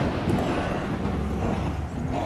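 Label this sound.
thunder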